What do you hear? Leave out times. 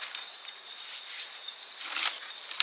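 Insects droning in steady high tones.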